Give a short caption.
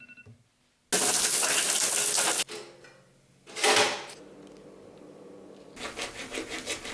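A string of short everyday sounds cut together: brief taps and short tones from a phone.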